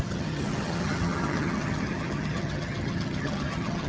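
Car engine idling steadily while stopped in traffic, heard from inside the cabin as an even low hum.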